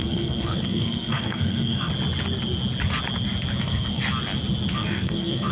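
Frogs in a flooded rice paddy giving short croaks, repeated about every half second to second, over a steady high insect drone, with a low wind rumble on the microphone.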